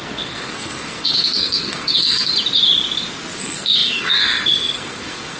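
Songbird chirping and twittering in short high phrases, in three groups between about a half and four and a half seconds in, with a few thin, very high single notes around them.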